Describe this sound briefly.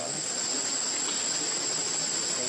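Steady, high-pitched insect chorus, one continuous shrill drone, with a few faint short chirps and rustles over it.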